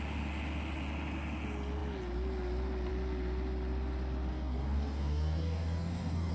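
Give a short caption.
Diesel engine of a Wacker Neuson WL32 mini loader running steadily under load while it drives a front-mounted Pronovost snow blower.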